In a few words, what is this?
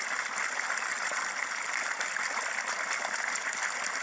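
water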